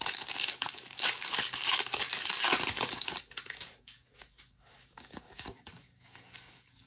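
Foil wrapper of a Pokémon TCG Paradox Rift booster pack being crinkled and torn open, loudest around two and a half seconds in. After that come faint rustles and light clicks as the cards are slid out and handled.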